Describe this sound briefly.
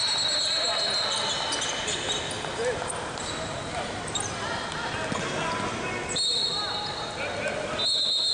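Basketball being dribbled and bounced on a hardwood gym floor, with high squeaks from sneakers and voices calling out, all echoing in a large hall.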